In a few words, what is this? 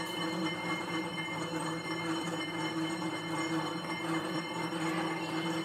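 exercise bike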